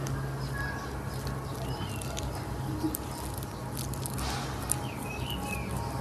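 Slime being kneaded and pulled by hand, giving faint sticky clicks and small squelches. It is hard slime softened in hot water and worked until it stops sticking.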